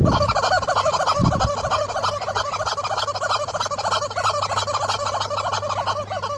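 Yellow rubber chicken squeak toy squawking in a fast, unbroken run of squeaks as a horse chomps on it.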